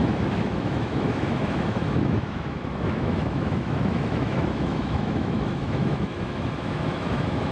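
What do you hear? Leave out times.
Wind buffeting the microphone on a moving step-through motorcycle, with the small engine running steadily underneath.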